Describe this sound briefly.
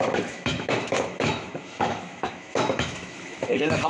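Butcher's cleaver chopping beef on a wooden log chopping block.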